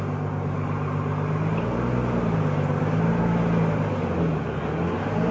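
Heavy truck's diesel engine running as the truck pulls slowly past close by. The engine note rises and falls and grows louder.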